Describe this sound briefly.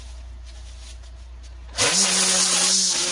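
Gas string trimmer cutting tall overgrown grass at high throttle, its engine pitch rising and falling as the throttle is worked.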